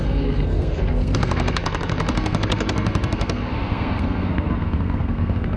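Attack helicopter flying with a steady low rotor and engine rumble. About a second in comes a burst of rapid automatic gunfire, an even run of fast shots lasting about two seconds.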